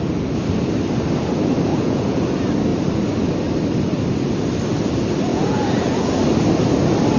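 Ocean surf breaking and washing up a beach, with wind rumbling on the microphone; the wash grows louder and hissier about four and a half seconds in. Faint distant voices of people in the water come through near the end.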